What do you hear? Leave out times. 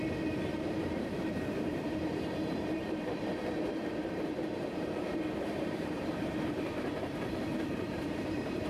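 Freight train of covered hopper cars rolling past, steel wheels running on the rails in a steady, continuous rumble with a steady droning tone.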